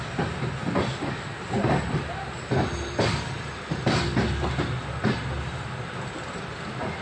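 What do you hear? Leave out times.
Moving passenger train heard from inside a coach at an open barred window.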